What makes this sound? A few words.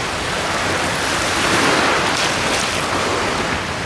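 sea waves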